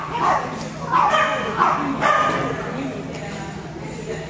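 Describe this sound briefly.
Small dog yipping and barking.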